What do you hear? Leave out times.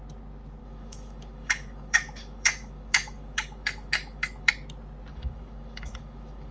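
Computer keyboard keys and mouse buttons clicking as 3D software is operated.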